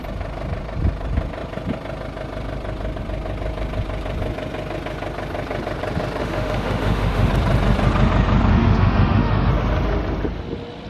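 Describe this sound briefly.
Motorhome engine running as the vehicle drives along a mountain road.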